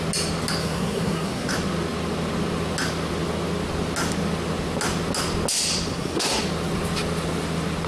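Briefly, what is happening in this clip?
Farrier's driving hammer tapping horseshoe nails through a steel shoe into the hoof wall: sharp metal-on-metal taps, irregular and in small groups.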